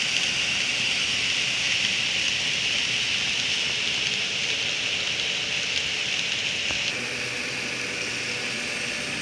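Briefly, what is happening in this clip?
Model freight train with diesel locomotive models running on the layout's track.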